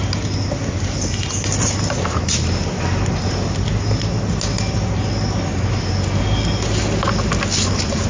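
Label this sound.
ambience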